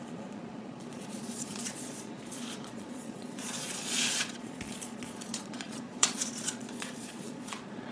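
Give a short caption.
Paper inner sleeve and cardboard mini-LP replica CD sleeves being handled: scattered short rustles and scrapes of paper and card.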